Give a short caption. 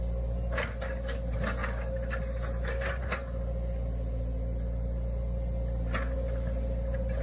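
Hitachi ZX110 excavator's diesel engine running steadily under load, with a constant tone over the drone, as the bucket works the grassy bank; frequent sharp knocks and clanks of metal break in throughout.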